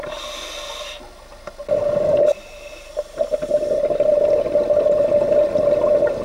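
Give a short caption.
Scuba diver breathing through a regulator underwater.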